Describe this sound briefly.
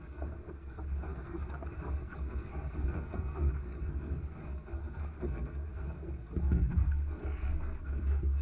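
Wind buffeting the microphone of a camera mounted on a Thistle sailing dinghy's deck, a low rumble that surges and eases, over the steady rushing noise of the hull moving through the water.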